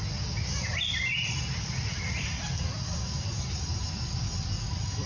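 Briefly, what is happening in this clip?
Birds chirping in scattered short bursts over a steady low rumble.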